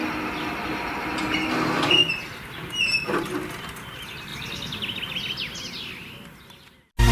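The AŽD 71 level-crossing signal's classic warning bell ringing, then stopping about one and a half seconds in as the warning ends. After that a few birds chirp, and the sound fades out.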